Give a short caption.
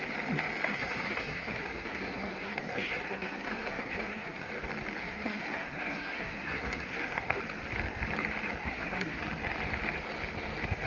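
Steady rolling noise of a bicycle ride along a trail.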